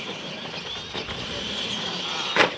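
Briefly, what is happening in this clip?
Electric Clod Buster-style RC monster trucks racing on dirt: a steady high motor whine over tyre and drivetrain noise. A few sharp knocks come through.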